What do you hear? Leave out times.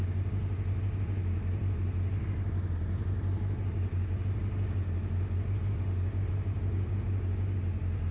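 Motorcycle running at a steady cruise, a constant low drone with no gear changes or revving.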